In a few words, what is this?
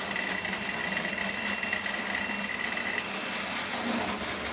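warning bell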